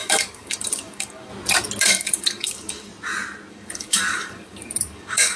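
Soup being ladled into a bowl: short splashing pours and drips of liquid, with several sharp clinks of the ladle against the pot and bowl.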